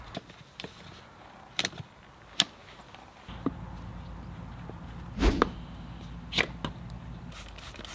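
A series of irregular sharp knocks and clicks, about nine in all, the loudest about five and a half seconds in, over a low steady hum that grows a little louder about three and a half seconds in.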